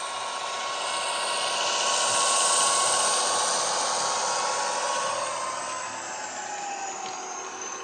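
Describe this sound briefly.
Diesel engine sound from the ESU model locomotive's factory-fitted sound decoder, played through its small on-board speaker, mixed with the model wagons running on the track.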